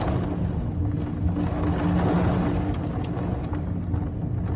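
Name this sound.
rain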